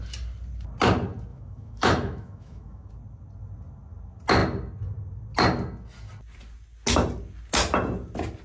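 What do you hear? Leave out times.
Sticks of gathered firewood knocking as they are handled and set down one by one: about seven sharp wooden knocks, irregularly spaced, each with a short ring in a small room.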